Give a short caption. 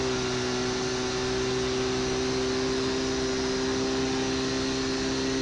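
Portable fire pump engine running hard at high revs.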